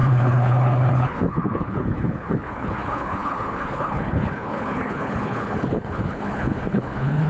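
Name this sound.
car engine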